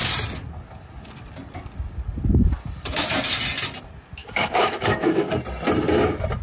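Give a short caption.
Long metal rods and rails clattering and clanking as they are dropped onto a pile of scrap metal in a truck bed, in several separate bursts with a dull thump among them.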